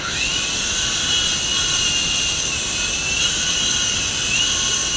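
Small electric motors of a U13A radio-controlled toy helicopter spinning up, then running as a steady high-pitched whine. The pitch rises and falls slightly a few times as the throttle is adjusted.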